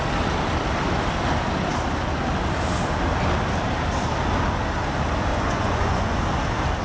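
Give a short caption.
Diesel lorry engines running at low speed as articulated trucks manoeuvre, a steady low rumble throughout. Brief hisses, typical of air brakes, come a few times.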